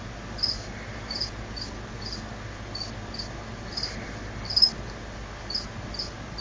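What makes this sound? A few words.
cricket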